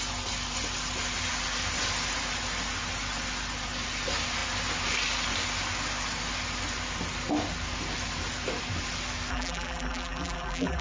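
Cornflour-coated potato strips going into hot oil in a frying pan, starting a loud, steady sizzle the moment they hit the oil. A few short knocks come later as more strips are added.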